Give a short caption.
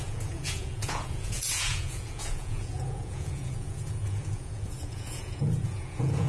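Kitchen handling sounds at a counter.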